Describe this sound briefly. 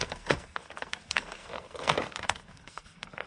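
6-mil polyethylene vapour-barrier sheeting crinkling and crackling as it is pulled and smoothed by hand, in irregular rustles broken by sharp crackles.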